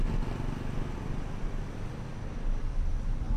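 Road traffic from cars passing on the road, with a low, uneven rumble of wind buffeting the microphone.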